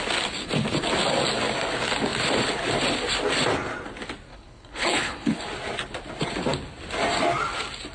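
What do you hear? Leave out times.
Boxes and gift wrapping being handled and rummaged through: irregular rustling with sharp clicks and knocks.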